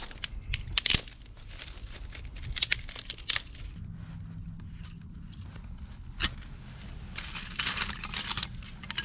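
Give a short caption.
Dry tinder and twigs crackling and snapping with rustling: many irregular sharp snaps while a campfire is being started.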